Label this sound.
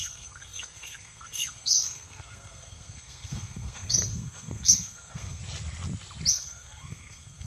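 bird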